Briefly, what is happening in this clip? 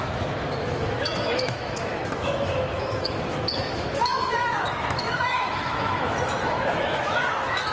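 Basketball game in a gym: a ball bouncing and thudding on the court, with spectators' voices and shouts echoing through the hall throughout.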